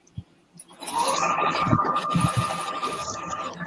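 Singer electric sewing machine running for about three seconds, starting about a second in and stopping near the end, with a steady motor tone as it stitches a seam.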